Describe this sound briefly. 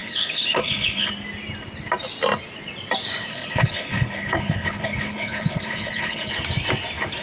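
A chef's knife chopping ham on a wooden end-grain cutting board: uneven runs of sharp taps as the blade strikes the board.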